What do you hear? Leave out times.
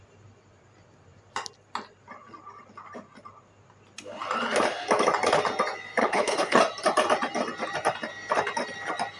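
Electric hand mixer running, its wire beaters whipping cream with dry milk powder in a glass bowl: a steady whine with a rapid rattle.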